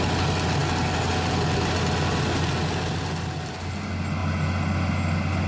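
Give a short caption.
Dewulf Mega R3000 self-propelled potato harvester running under load, its diesel engine and working machinery making a steady heavy drone.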